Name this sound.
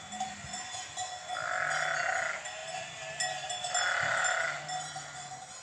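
sheep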